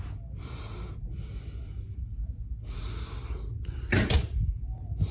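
A person breathing close to the microphone in several short puffs, with one sharp loud knock about three and a half seconds in.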